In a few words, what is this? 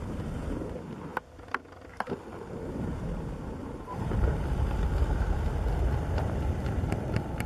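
wind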